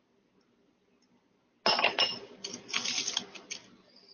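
Costume jewelry clinking and rattling as pieces are handled in a box: a sharp ringing clink about two seconds in, then a jumble of smaller clatters and clicks.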